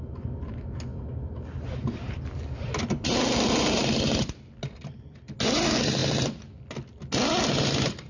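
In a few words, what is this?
impact wrench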